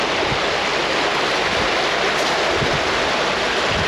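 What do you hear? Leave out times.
Steady wash of small waves on a sandy beach.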